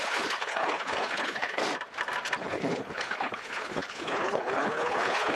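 Saab 9-3 rally car at speed on a gravel stage, heard from inside the cabin: the engine revs rise and fall through the gears while gravel and stones clatter against the underbody in sharp knocks.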